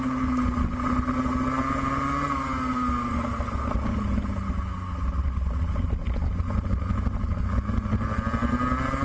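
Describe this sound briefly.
Racing kart engine running at speed on track, its revs climbing and dropping again several times as the kart accelerates and slows through the corners.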